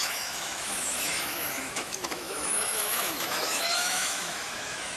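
Radio-controlled cars racing round a track, their motors whining high and gliding up and down in pitch as they speed up and slow down, with a few sharp clicks about two seconds in.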